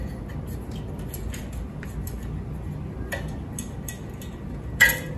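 Small metallic clicks and taps as the spring-loaded red blade guard is worked at its pivot on a Delta 37-290 4-inch jointer, with a sharper metal clink about four and a half seconds in.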